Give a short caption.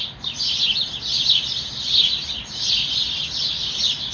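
Dense, unbroken chorus of high, rapid chirping that goes on steadily, with a steady low hum underneath.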